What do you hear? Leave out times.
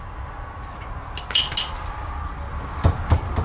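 Metal tool clinking against the castle nut and front wheel hub of a drilled brake rotor as the nut is snugged on the new wheel bearing.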